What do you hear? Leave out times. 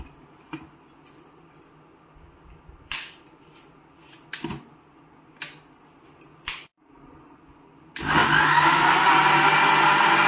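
A few clicks and knocks as the plastic jar is handled and fitted onto the mixer grinder.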